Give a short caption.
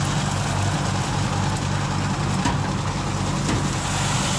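An engine running steadily.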